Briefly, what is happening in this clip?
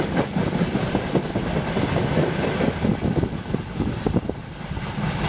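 Long freight train of open-top wagons rolling past, its wheels clicking rapidly over the rail joints.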